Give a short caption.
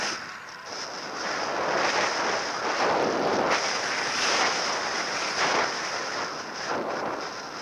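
Airflow rushing over the onboard camera microphone of a radio-controlled model aircraft in flight, swelling and easing in gusts as the plane banks and turns.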